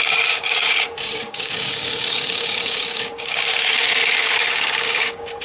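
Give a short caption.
A wood lathe turning a large wooden blank, a hand-held turning tool rasping against the spinning wood in uneven strokes that swell and fade, over the steady hum of the lathe's electric motor. The sound cuts out briefly now and then.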